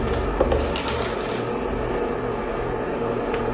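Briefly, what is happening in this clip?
A plastic mug scraping and knocking in a basin of thick rice batter as it is scooped and poured into a bamboo tube, in scattered light clicks and scrapes over a steady low hum.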